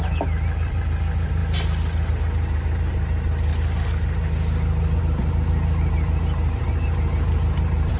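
Narrowboat's diesel engine idling steadily.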